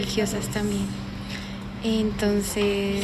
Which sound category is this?
Speech > Conversation / Crowd